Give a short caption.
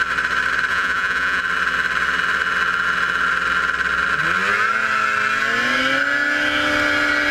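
1977 Polaris TX-L snowmobile's two-stroke engine idling steadily at the race start.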